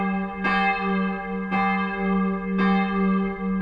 At the church of hosingen on a fresh cold and wind summer evening. The sound of the evening bells. If you listen careful you can hear the swinging of the bells before and after they chime.
Hosingen, Kirche, Abendglocken
Bei der Kirche von Hosingen an einem kalten und windigen Sommerabend. Das Läuten der Abendglocken. Wenn Du sorgfältig hinhörst, dann kannst Du das Schwingen der Glocken vor und nach dem Schlag hören.
Hosingen, église, carillon du soir
A l’église d’Hosingen, un soir d’été frais et venteux. Le son du carillon du soir. En écoutant attentivement, on entend le bruit du balancement des cloches avant et après le carillon.
Hosingen, Luxembourg, 12 September, 18:47